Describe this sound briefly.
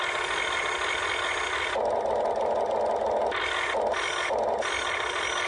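Amewi G704E radio-controlled model excavator running.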